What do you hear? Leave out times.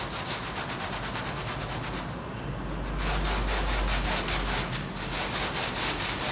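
Stiff-bristled hand brush scrubbing a wet, foamy rug in fast back-and-forth strokes, the bristles rasping over the wet pile. The strokes stop briefly a few times.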